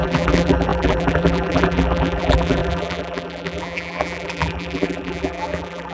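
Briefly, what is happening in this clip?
Several handballs bouncing on a wooden sports-hall floor, many bounces overlapping, mixed with running footsteps and voices.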